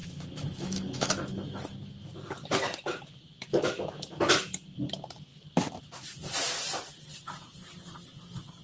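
Paper shop towel rustling and rubbing on the cylinder walls of a bare Ford 4.6 4V engine block as they are wiped with automatic transmission fluid, with scattered light clicks and knocks of handling; the longest rubbing comes a little before the end.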